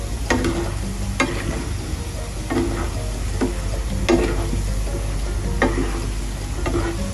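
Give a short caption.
Wooden spatula stirring cassava balls in a pan of hot oil and sugar, the sugar semi-caramelizing.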